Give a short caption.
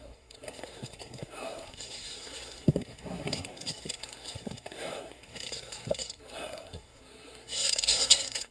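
Climbing noise on a via ferrata: gloves and shoes scraping on limestone, and carabiners clicking and rattling against the steel safety cable, with the climber's heavy breathing between moves.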